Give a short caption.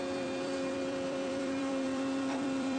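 The tube expander's hydraulic power unit, a 20 HP electric motor driving a Vickers pump, runs with a steady hum of several tones over a noisy whir.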